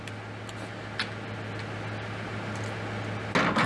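Light clicks from handling an AR-style pistol fitted with an SB Tactical folding brace adapter, then a loud clunk near the end as the gun goes down on the table.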